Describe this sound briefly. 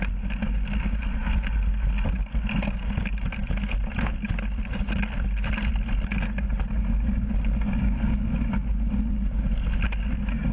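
Loud, steady wind buffeting on a bike-mounted action camera, mixed with the rumble of a Yeti mountain bike's knobby tyres rolling over rocky dirt trail and frequent small rattles and clicks from the bike.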